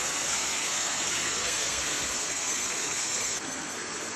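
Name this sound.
stream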